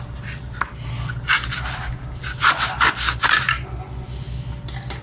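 Handsaw cutting through a pallet board: a run of short back-and-forth strokes, coming thickest in the middle stretch.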